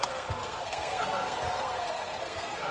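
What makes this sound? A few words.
crowd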